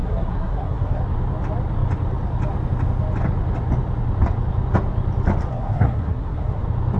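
Yamaha Tracer 900's three-cylinder engine idling steadily at a standstill, with a few light clicks.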